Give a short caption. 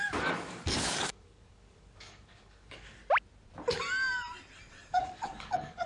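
High-pitched human shrieks and squeals in two long bouts.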